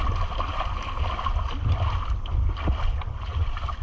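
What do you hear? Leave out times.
Wind rumbling on the microphone over the steady wash of shallow sea water on the shore, with a few soft knocks.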